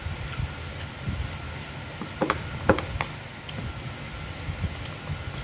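Metal spoon and fork clicking and scraping against a plastic food container while eating, with a few sharp clicks about two and a half seconds in and another near the end, over a low steady hum.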